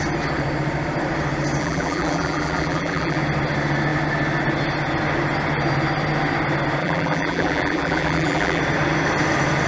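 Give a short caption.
Heavy truck's diesel engine droning at a steady pitch with tyre and road noise, heard from inside the cab while cruising.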